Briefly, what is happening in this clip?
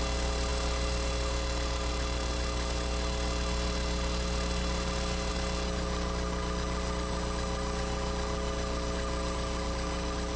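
Steady electrical hum with a buzz of fixed higher tones above it, unchanging throughout.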